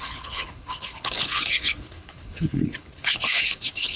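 Paper pages of a small hardbound booklet being turned by hand: two short bursts of rustling, about one and a half seconds in and again past three seconds.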